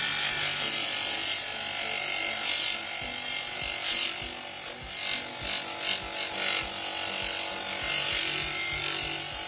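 Steel axe blade edge pressed against a spinning bench-mounted abrasive wheel: a loud, steady hiss of abrasion that swells and eases as the pressure changes, over the hum of the wheel's motor. It starts suddenly and cuts off at the end.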